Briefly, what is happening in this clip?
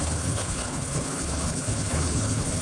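Potato cubes frying in oil and spice paste in an iron kadai: a steady sizzle over a low, even rumble.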